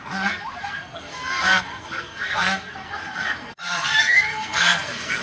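Domestic geese honking repeatedly, about once a second, with other fowl chattering between the honks.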